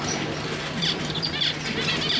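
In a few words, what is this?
finches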